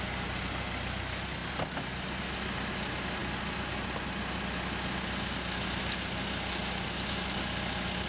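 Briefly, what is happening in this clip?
Case backhoe loader's diesel engine running steadily.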